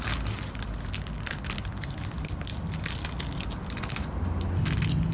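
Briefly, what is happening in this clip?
Crinkling and rustling of paper packaging and a foil bubble mailer being handled, with many sharp, irregular crackles.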